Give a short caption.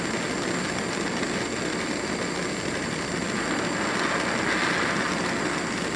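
Small handheld propane torch burning with a steady hiss.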